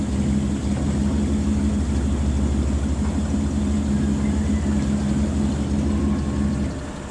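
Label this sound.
forklift engine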